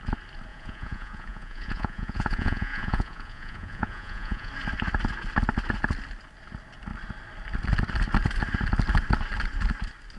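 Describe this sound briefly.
Mountain bike riding fast down a dirt singletrack: tyres rolling and crunching over dirt and gravel, with frequent sharp clatters and knocks from the bike over rough ground, and a steady rushing noise underneath.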